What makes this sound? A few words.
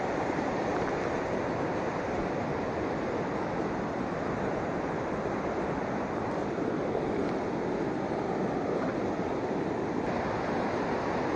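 stream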